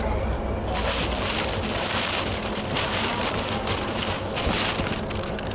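A dupatta's cloth being handled and unfolded, rustling and crinkling in irregular bursts from about half a second in, with one sharp click near the end.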